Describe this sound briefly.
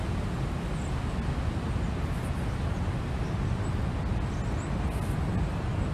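Wind blowing across the microphone: a steady low rumble with a hiss above it, plus a few faint, short high chirps now and then.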